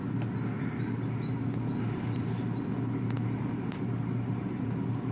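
Small birds chirping in short high notes, played back from a bird video through computer speakers, over a steady low hum.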